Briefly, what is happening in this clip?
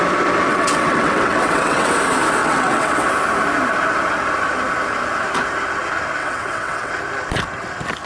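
Milling machine running with a steady whine, gradually getting quieter.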